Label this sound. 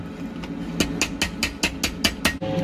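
hammer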